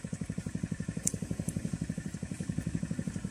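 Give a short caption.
A small engine idling steadily.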